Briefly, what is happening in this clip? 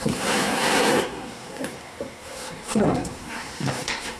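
Pine blocks of a wooden clamping jig knocking against the workbench and against each other, with steel rods scraping as they slide through the drilled holes.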